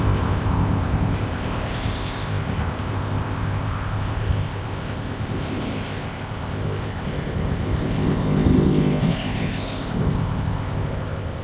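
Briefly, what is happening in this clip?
City buses' diesel engines running as they pass in heavy street traffic.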